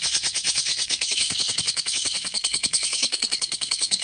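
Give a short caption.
Lovebird ngekek.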